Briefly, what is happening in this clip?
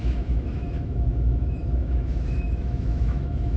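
Tunnel car wash heard from inside the car's cabin: a steady low rumble, with water and foam spraying onto the windshield and body, rising in three surges of hiss.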